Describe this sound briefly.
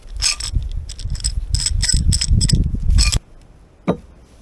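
A steel tool scraping against a rusty axe head.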